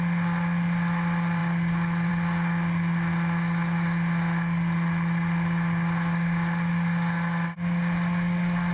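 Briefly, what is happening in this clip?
Remote-control airplane's motor and propeller heard from its onboard camera.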